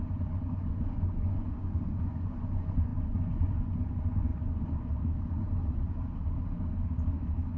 water frowing out pf the dam. mics at pipe's mouth